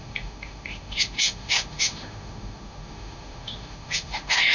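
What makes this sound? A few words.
paintbrush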